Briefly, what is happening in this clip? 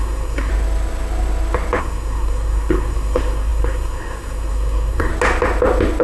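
Blue plastic spatula scraping thick cake batter out of a plastic mixing bowl into a pot, with a few scattered light taps.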